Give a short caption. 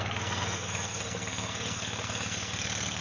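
Engine-driven mobile circular sawmill running steadily while its blade rips lengthwise through a mahogany log.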